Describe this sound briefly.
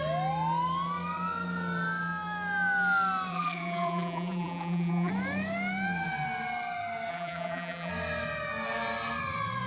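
Fire truck sirens: several siren wails rising and falling over one another, with a deeper tone beneath them. After a sudden break, a rapid yelp siren and a long, steady horn blast from a passing fire truck.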